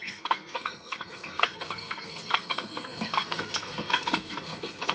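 12 hp stationary diesel engine being cranked by hand with its starting handle, flywheels spinning: a rapid, uneven run of metallic clicks and knocks.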